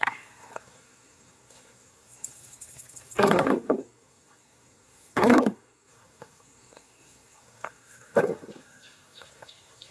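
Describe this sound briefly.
Hand work with stone and tools: scattered sharp knocks and clatters.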